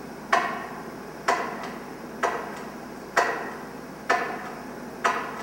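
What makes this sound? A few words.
knocking on stone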